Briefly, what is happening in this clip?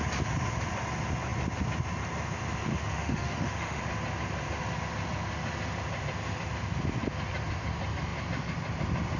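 A boat's engine running steadily, a low drone with a faint constant hum above it.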